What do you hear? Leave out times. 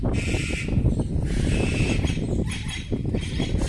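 Parrots squawking.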